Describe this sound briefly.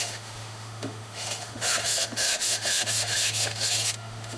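Wet-and-dry abrasive paper scrubbing the rust off a cylinder bore of a Toyota 1KZ-TE diesel engine block by hand: rapid back-and-forth rubbing strokes on the metal bore wall, with a couple of short pauses.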